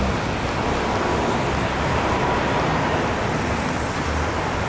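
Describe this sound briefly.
City street traffic in the rain: a steady wash of tyres hissing on wet pavement and engines running.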